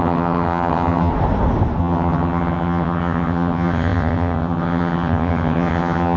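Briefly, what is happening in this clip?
Crows calling repeatedly over street ambience.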